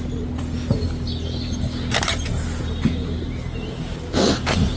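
Footsteps and scrapes on stone flagstones, with two louder scuffs about two seconds in and near the end, and faint bird chirps behind.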